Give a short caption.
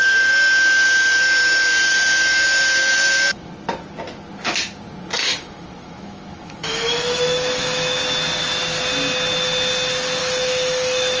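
TINTON LIFE VC812 cordless vacuum's motor whining as it spins up and runs at a steady high pitch. It cuts out and restarts a couple of times, with a few sharp clicks in the gaps.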